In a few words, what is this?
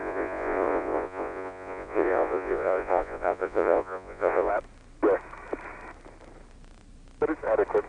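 radio voices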